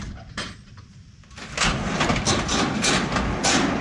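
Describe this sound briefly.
Large sheet-metal sliding barn door being opened: a couple of clanks.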